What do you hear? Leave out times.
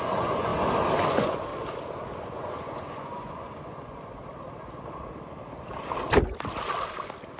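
Sea waves washing on the shore with wind noise on the microphone.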